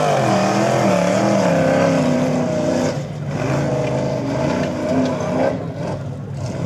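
Formula Offroad hillclimb buggy's engine under hard throttle as it climbs a steep sand slope. The revs swing up and down, dip briefly a little under three and a half seconds in, then run weaker toward the end.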